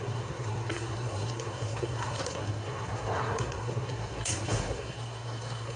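Potato and mutton curry simmering in an aluminium pot, a soft bubbling over a steady low hum. A single sharp click sounds about four and a half seconds in.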